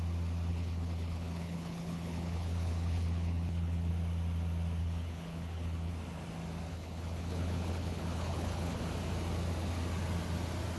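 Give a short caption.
Propeller aircraft's engines and propellers droning steadily, heard from inside the passenger cabin in flight.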